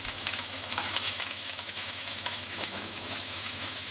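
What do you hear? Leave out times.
Sliced wiener sausages sizzling steadily in oil in a nonstick frying pan, with light clicks and scrapes of wooden chopsticks turning the pieces against the pan.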